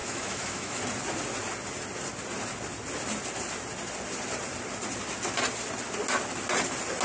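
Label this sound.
simmering food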